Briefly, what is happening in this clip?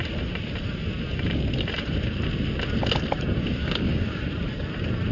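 Wind buffeting the microphone on a fast mountain-bike descent, over the rumble of knobby tyres rolling on a dirt trail.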